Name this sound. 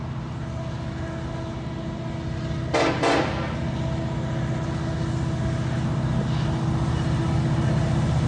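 train horn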